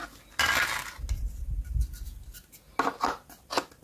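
Hard plastic toy parts being handled and fitted together. There is a scraping rustle about half a second in, then a few short, sharp plastic clicks near the end as pink plastic legs are pushed into the base of the toy kitchen.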